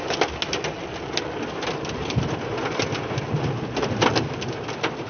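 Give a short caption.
Rain mixed with hail drumming on a truck's roof and windshield, heard from inside the cab: a steady rush of rain with frequent sharp clicks and knocks of hailstones striking.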